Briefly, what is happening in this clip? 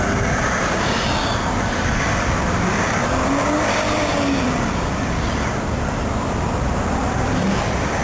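A car engine revving again and again, each rev swelling up in pitch and falling back.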